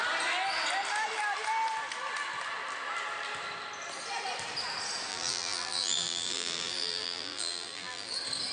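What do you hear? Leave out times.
A basketball being dribbled and bouncing on an indoor court during play, repeated thuds that echo in a large hall, with players' voices calling out.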